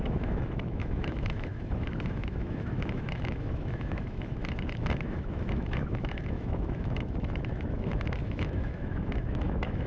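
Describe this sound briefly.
Wind buffeting the microphone of a camera carried on a cyclocross bike at speed, with the bike clattering and rattling over muddy, rutted ground in many short knocks.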